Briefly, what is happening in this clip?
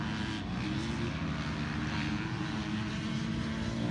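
Several motocross dirt bikes racing around the track, their engines revving hard, the pitch climbing and dropping over and over as riders open and close the throttle through corners and jumps.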